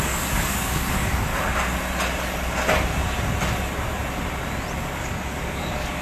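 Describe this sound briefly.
Steady low rumble of water pouring through the open spillway gates of the Narmada Dam, with a few faint clicks.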